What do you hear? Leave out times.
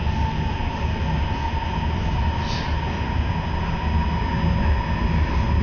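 Interior noise of an SMRT C151 metro car running between stations.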